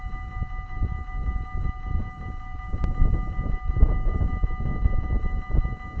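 Level-crossing warning bell ringing steadily, with the barriers down for an approaching train. Under it a low, uneven rumble grows louder from about half a second in.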